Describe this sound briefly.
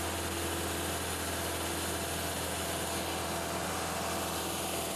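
Cooks AC36 hydraulic portable sawmill running steadily, its engine and band blade making a continuous drone with a strong low hum.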